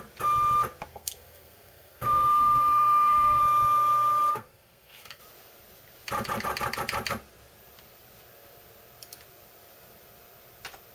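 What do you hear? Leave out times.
The Z-axis NEMA 23 stepper motor of a PM-25 CNC mill driving its C7 ball screw in three jog moves.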